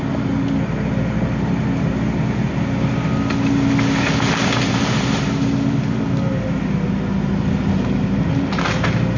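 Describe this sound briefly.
Volvo EC210 excavator's diesel engine running steadily under load while its bucket digs roots and brush out of the slope.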